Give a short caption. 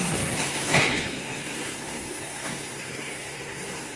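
Tube laser cutting machine and its automatic tube loader running: a steady hiss that swells now and then.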